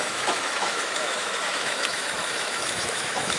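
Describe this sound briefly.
A quiet low rumble.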